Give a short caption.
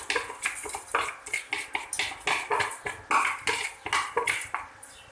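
Sticky rice being handled in an enamel pot of liquid: irregular rapid clicks, swishes and small knocks of grains, water and hand against the pot.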